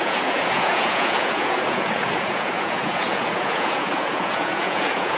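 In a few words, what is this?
water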